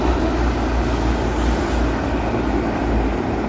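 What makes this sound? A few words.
helicopter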